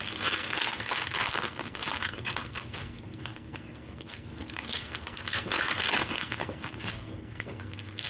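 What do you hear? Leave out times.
Foil trading-card pack being torn open and its wrapper crinkled by hand, in repeated bouts of crackling.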